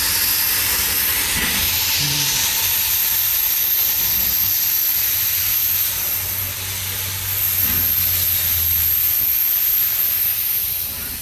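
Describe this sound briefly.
Steam locomotive getting under way.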